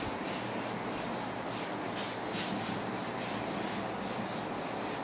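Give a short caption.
Handheld duster wiping marker off a whiteboard.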